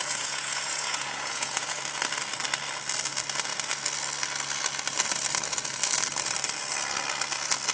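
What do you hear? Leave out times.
Electric crackling and sizzling like an arcing spark, with a steady low hum underneath.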